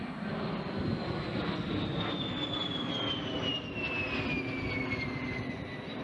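A-10 Thunderbolt II's twin TF34 turbofan engines passing low overhead: a loud jet rush with a high whine that falls in pitch as the jet goes by, from about two seconds in to near the end.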